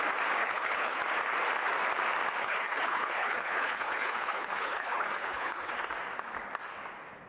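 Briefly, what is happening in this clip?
Audience applauding in a hall.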